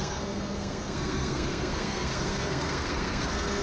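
Honda Unicorn 160's single-cylinder engine running steadily, a low hum under a steady rush of wind and road noise.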